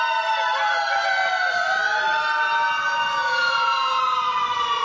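Several fire-service sirens wailing at once and out of step. Each climbs quickly in pitch, then sinks slowly before climbing again, so the wails overlap.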